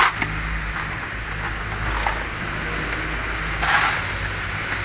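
Short hissing bursts from a compressed-air hose nozzle: one right at the start and one about four seconds in. A steady low hum runs underneath.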